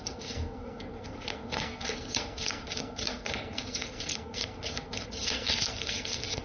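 A deck of tarot cards being shuffled by hand: a quiet, irregular run of soft card snaps and slides.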